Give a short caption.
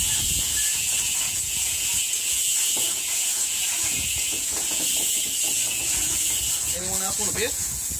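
A couch being hauled by hand up over a garage roof edge.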